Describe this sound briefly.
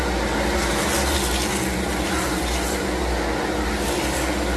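NASCAR Cup Series stock cars racing at speed, their V8 engines a loud, steady drone with cars passing one after another.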